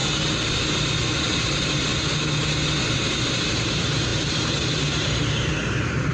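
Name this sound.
table saw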